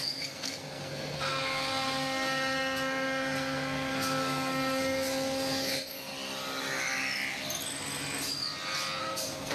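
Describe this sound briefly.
Wooden-spoon production machines running: a steady motor hum with a held tone, mixed with clicks and rasping bursts of wood being machined.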